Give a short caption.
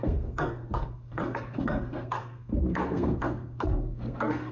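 Table tennis rally.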